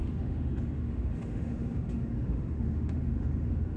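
Steady low rumble of a truck's engine and tyres on the road, heard from inside the cab while driving.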